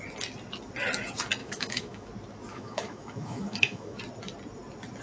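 Plastic shaker cup being shaken by hand to mix protein powder into water: quiet, irregular clicks and taps of the lid and the mixing piece inside, bunched about a second in and again near the four-second mark.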